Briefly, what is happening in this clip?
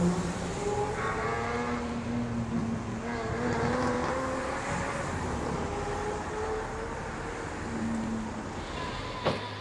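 A sports car's engine revving and accelerating away, its pitch rising and falling through gear changes.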